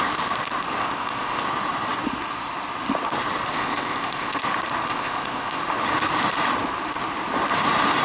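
Raindrops ticking irregularly on the camera over a steady muffled rush from a motorcycle riding in the rain.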